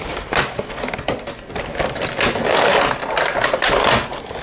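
Small cardboard figure box being opened by hand: an uneven run of sharp clicks and taps from the paperboard flaps, with rustling of cardboard and its clear plastic window, busiest just past the middle.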